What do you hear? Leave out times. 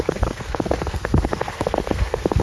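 Rain drops hitting nearby surfaces.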